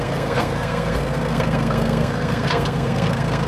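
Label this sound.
toy excavator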